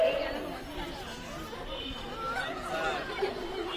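Speech and chatter: several voices talking over one another, loudest just at the start.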